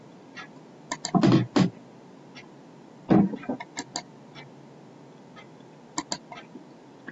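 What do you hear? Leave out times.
Irregular clicking of a computer mouse as layer styles are picked, single and double clicks.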